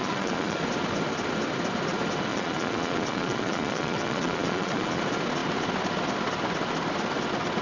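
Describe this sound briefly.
Military helicopter in flight, heard from inside the cabin: a loud, steady rotor and engine noise with a constant whine.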